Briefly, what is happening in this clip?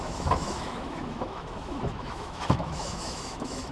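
Steady rumble of a small boat at sea: the outboard motor running under wind and water noise. Two short knocks and a few brief hissing bursts sound over it.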